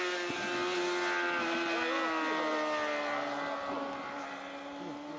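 Sport motorcycle passing close at speed: its high engine note drops in pitch as it goes by, then holds steady and fades as it pulls away.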